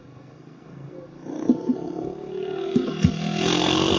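Several people shouting at once, building up and getting louder toward the end, with a few sharp clicks along the way.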